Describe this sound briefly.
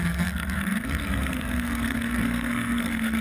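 Yamaha Apex snowmobile's four-stroke engine running under way.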